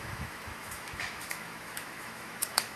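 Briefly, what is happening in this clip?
Quick run of small metallic clicks as a screwdriver turns the screw inside an electric drill's chuck, whose thread is stripped.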